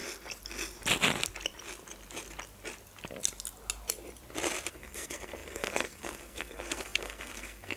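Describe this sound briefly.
Close-miked crunching and chewing of START! Milk Pillows, filled cereal pillows in milk, in a run of short crunches.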